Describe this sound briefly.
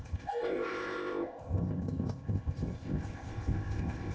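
EMD GP18 diesel locomotive running.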